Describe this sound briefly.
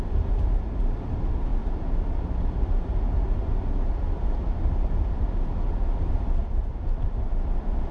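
Steady low road and engine rumble of a Honda Accord driving at cruising speed, heard from inside the cabin.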